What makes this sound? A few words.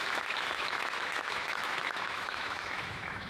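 applause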